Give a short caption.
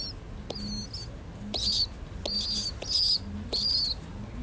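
Young pigeon squab peeping.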